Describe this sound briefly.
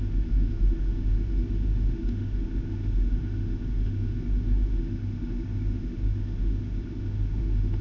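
Cabin noise of a Boeing 757 taxiing: a steady low rumble with a faint hum, from the jet engines at idle and the aircraft rolling along the taxiway.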